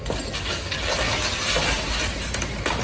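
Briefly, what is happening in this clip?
Concrete and rubble crunching and clattering down as a high-reach demolition excavator breaks up a building.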